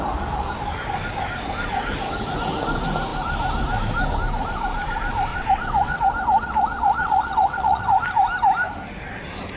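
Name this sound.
siren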